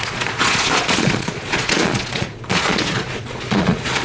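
Plastic bubble wrap crinkling and rustling as it is handled and pulled open, in irregular bursts with a short pause about two and a half seconds in.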